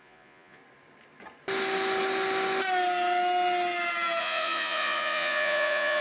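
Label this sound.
router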